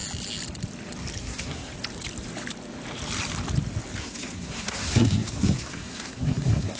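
Wind buffeting the microphone over water splashing in the shallows, with a few stronger low gusts near the end.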